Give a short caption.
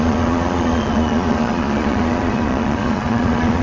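Cotton candy vending machine running as it spins a ball of floss: a steady motor hum with several steady whining tones over an even rush of noise.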